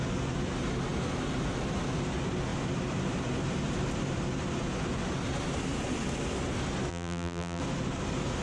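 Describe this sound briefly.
Steady rush of air over a Schweizer SGS 2-32 glider in engineless soaring flight.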